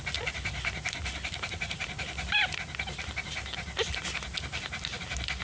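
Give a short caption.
Shih Tzu mother dog panting steadily and faintly while her newborn puppies nurse, with many small wet clicks of suckling.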